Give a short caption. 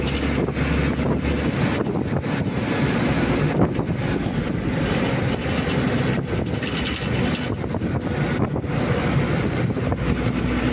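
Inside a moving bus: engine and road noise running steadily.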